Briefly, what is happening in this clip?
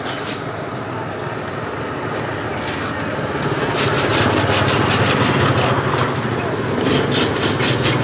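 A small engine running steadily.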